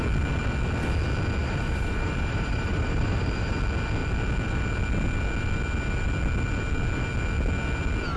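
Brushless electric motor (Sunnysky 1240kv) spinning an 8x6 propeller on a Mini Talon FPV plane in cruise, a steady whine of several tones over a rush of wind noise. Near the end the whine dips in pitch for under a second, then comes back up.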